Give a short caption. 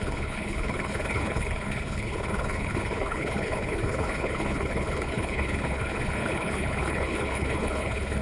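Helicopter engine and rotor noise heard on board in flight: a steady drone with several held tones over a low rumble, unchanging throughout.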